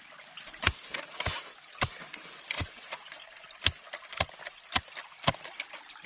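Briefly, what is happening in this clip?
Steady trickle and rush of running water, with handling noises over it.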